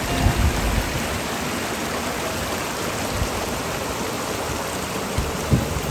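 Steady hiss of water, with a few low rumbles about half a second in and near the end.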